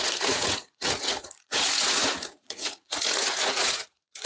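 Clear plastic packaging bag crinkling in five or six short bursts as a metal cooking plate wrapped in it is handled and unwrapped.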